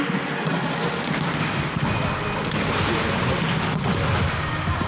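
Volleyball impacts during play in a large air-supported dome gym: a few sharp smacks of the ball, spread through the rally, the loudest about four seconds in.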